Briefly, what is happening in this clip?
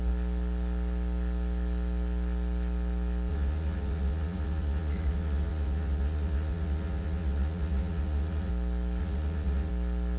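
Steady electrical mains hum with a row of overtones, low and unchanging; otherwise near silence.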